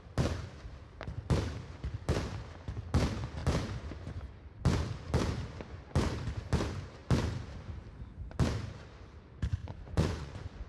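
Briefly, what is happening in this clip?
Aerial fireworks bursting in rapid succession.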